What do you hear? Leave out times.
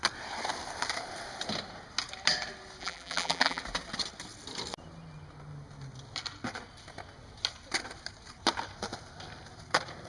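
Skateboard rolling over concrete ramps, its wheels making a continuous rolling noise, with many sharp clacks as the board and trucks knock against the concrete.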